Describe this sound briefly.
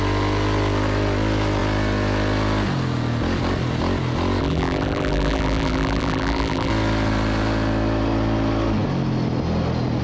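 2022 CFMoto CForce 600 ATV's single-cylinder engine running under load along a dirt trail, its note falling and rising with the throttle.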